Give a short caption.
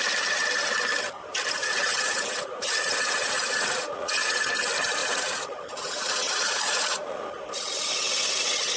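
Hand-held turning tool cutting a wooden spindle spinning on a wood lathe: a continuous rough scraping hiss as shavings peel off.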